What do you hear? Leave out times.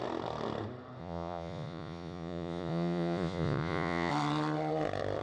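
Renault Clio Rally3 Evo rally car's turbocharged four-cylinder engine at high revs on a gravel stage, accelerating hard with its note rising and falling through gear changes.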